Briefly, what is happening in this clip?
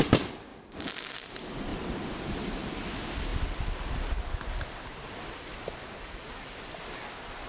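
Fireworks going off.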